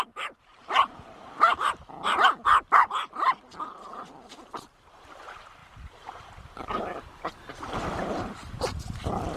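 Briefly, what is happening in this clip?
Yorkshire terrier barking frantically at a crayfish.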